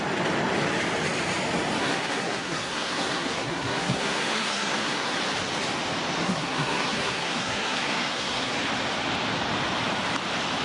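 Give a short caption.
Heavy rain.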